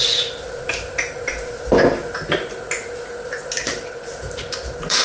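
Scattered light clicks and taps, with two louder knocks, one about two seconds in and one near the end, over a faint steady hum.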